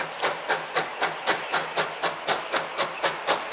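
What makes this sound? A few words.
steam locomotive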